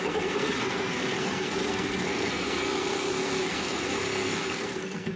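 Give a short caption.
Reciprocating saw running steadily as it cuts the head off a steel leaf-spring bolt that cannot be backed out.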